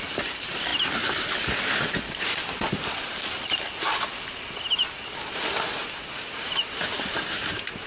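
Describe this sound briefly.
Camping gear being unloaded from a car's boot: scattered knocks, clicks and clatter. Behind it, crickets chirp steadily.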